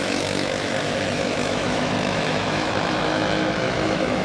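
Several quarter midget race cars' small single-cylinder engines running at racing speed around a dirt oval, their overlapping drone steady throughout.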